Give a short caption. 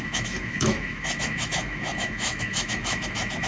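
Coloured pencil scratching across paper in quick short strokes, stopping briefly now and then.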